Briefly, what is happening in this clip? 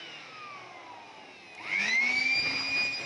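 Handheld electric air blower running at full speed with a high whine, blowing water off a freshly washed window air conditioner.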